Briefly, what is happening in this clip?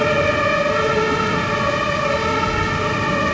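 Thunderstorm.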